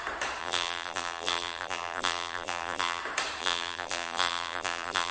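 Table tennis play: a plastic ball being struck by a Nittaku Acoustic 5-ply wooden blade with Hurricane 3 Neo rubber and bouncing on the table. Sharp clicks come in a steady rhythm, two to three a second.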